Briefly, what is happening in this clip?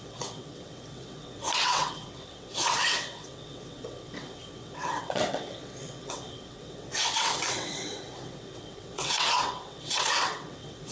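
Knife slicing and chopping tomatoes on a cutting board.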